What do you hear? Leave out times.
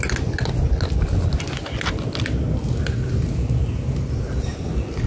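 Stray cats eating, crunching and chewing their food with irregular crisp crunches.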